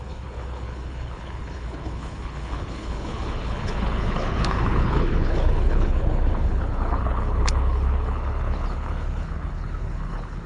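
A motor vehicle passing by, its low engine rumble swelling to a peak partway through and then fading. Two sharp clicks stand out near the middle.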